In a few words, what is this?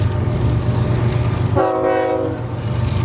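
freight train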